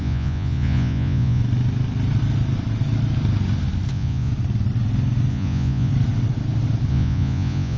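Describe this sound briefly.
ATV engines running, the revs rising and falling again and again as the quads are throttled through mud.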